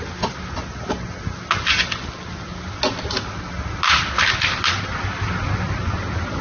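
Sharp clicks and taps from a hand pressing on a small cardboard box. They come in two short clusters, about one and a half seconds in and again around four seconds in, the loudest near the start of the second cluster.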